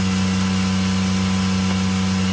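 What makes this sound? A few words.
engine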